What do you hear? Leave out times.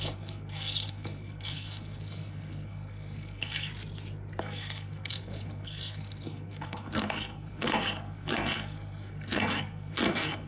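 Kitchen knife cutting green peppers on a bamboo cutting board: quiet slicing and scraping.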